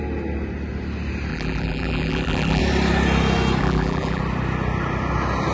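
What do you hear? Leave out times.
A motorcycle riding past on the road.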